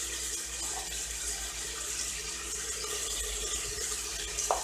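Ribs sizzling in oil with onion and garlic in an open aluminium pressure cooker pot, a steady frying hiss. Two short knocks near the end.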